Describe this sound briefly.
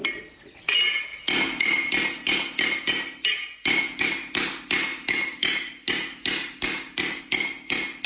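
Hand hammer forging a steel cleaver blade on a steel anvil.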